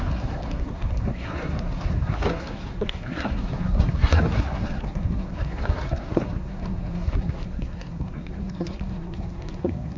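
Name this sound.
kayak paddling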